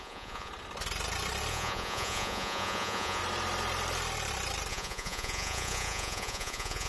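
Swaraj 744 FE tractor's three-cylinder diesel engine running under load as the tractor works itself through deep mud, rising to a louder, higher-revving note about half a second in and holding there.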